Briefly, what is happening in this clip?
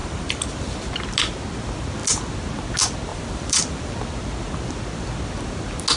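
Mouth smacking from someone chewing with their mouth open.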